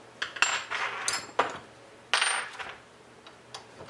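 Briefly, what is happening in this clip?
Small steel hammer tapping a hinge pin on a 1971 Chevy C10 door hinge, metal on metal.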